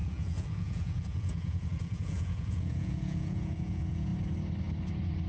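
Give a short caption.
Side-by-side UTV engine running steadily from inside the cab, revving up and easing back down several times.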